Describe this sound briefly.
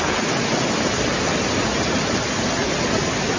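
Muddy floodwater rushing down a street in a fast torrent: a steady, loud rushing noise.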